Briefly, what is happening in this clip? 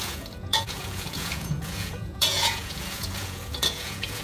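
A metal spatula scraping and tossing dried red chillies around a metal wok as they are dry-roasted.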